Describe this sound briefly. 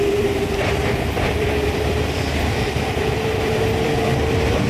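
Tokyu 1000 series electric train running, heard from inside the car.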